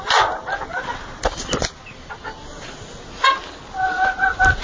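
Domestic fowl calling: a quick run of short, evenly spaced calls starting near the end. Before it, a few sharp knocks and bumps.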